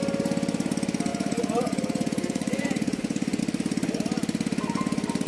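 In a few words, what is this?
engine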